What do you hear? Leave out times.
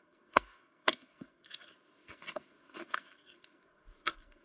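Dry dead wood being snapped by hand: a string of sharp cracks at uneven intervals.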